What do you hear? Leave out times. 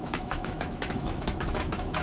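A chihuahua's claws clicking on a wooden floor.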